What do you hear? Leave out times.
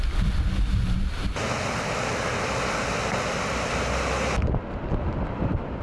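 Hurricane wind and surf crashing, gusting unevenly and buffeting the microphone with a low rumble.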